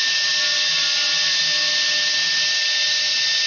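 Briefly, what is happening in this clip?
CNC router spindle running at a steady high-pitched whine as its bit engraves a board, with a hiss of cutting over it and lower hums that start and stop as the head moves.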